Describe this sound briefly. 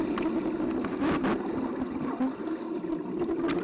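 Water sloshing and gurgling, heard muffled through a camcorder's microphone sealed inside a plastic phone case.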